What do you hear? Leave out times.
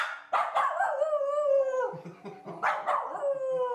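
Small dog barking and howling.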